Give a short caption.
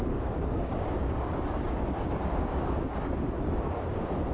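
Car driving at a steady speed: an even rush of tyre and road rumble mixed with wind noise, heaviest in the deep lows.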